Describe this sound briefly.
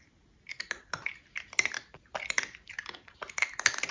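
A cat chewing crunchy food.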